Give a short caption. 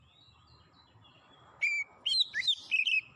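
Oriental magpie-robin (kacer) singing.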